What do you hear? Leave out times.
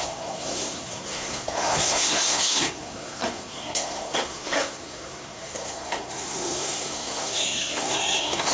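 Angle grinder with a flap disc sanding a carved wooden shovel handle: a loud, steady whine with a hiss of abrasion.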